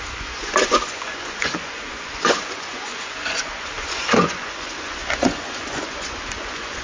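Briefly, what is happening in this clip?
Firewood logs and sticks knocking against each other and the oven floor as they are stacked by hand inside a clay dome oven.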